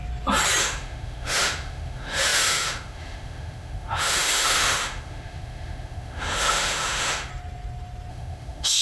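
A woman breathing hard while doing kettlebell chest presses: six audible breaths at uneven intervals, the last, near the end, the loudest.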